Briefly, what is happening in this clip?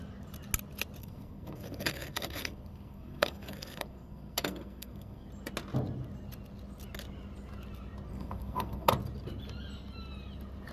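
Metal hand tools and screws clinking and knocking against a corrugated metal roof as they are handled. The sound comes as scattered sharp clicks and short clatters, with brief pauses in between.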